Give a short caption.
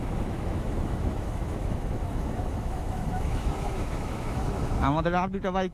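Steady wind rush over the camera microphone on a motorcycle ride at speed, mixed with road and engine noise.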